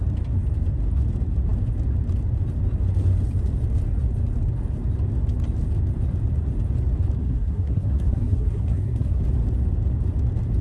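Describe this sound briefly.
Steady low rumble of a car driving at a constant speed, heard from inside the cabin: tyre and engine noise on the road.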